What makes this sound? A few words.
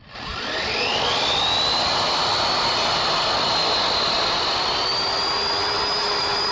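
wall chaser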